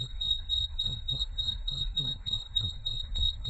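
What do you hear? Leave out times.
A gas leak detector's built-in alarm buzzer beeps rapidly at a high pitch, set off by test gas in an operation test.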